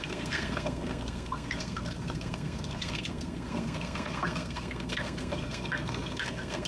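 Wooden spoon stirring a thin molasses-and-sugar liquid in a stainless steel bowl to dissolve it: faint sloshing with many small scattered clicks and taps of the spoon against the bowl.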